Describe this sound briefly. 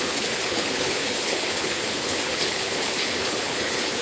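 A steady, even hiss with no distinct sounds or changes in it.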